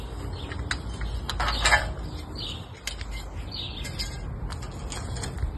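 Small birds chirping over and over, with a few light clicks and knocks from lengths of aluminium profile being handled and set down, the loudest about two seconds in.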